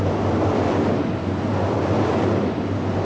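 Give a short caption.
Wind turbine blades whooshing.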